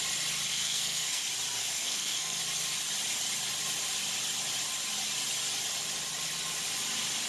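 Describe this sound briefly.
Core Cut concrete-cutting saw rig running steadily while cutting concrete, with a faint wavering whine over a constant mechanical drone.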